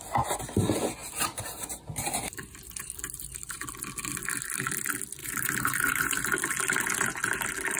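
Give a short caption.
Water poured into a glass mug over a fruit tea bag.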